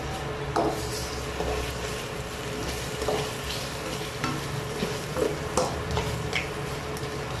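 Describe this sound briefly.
Sliced onions and garlic sautéing in a nonstick wok with a faint steady sizzle, while a plastic slotted spatula stirs them, scraping and tapping irregularly against the pan.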